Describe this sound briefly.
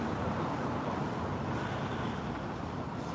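Road traffic noise.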